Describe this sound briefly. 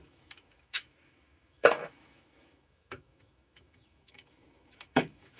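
A ratcheting screwdriver clicking in quick runs as it undoes the screws of a moped engine's clutch side cover. Three loud, sharp metal knocks stand out among the clicks.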